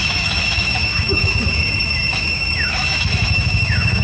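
Insects buzzing steadily at a high pitch in tropical forest, over a low, rapid throbbing that grows louder near the end.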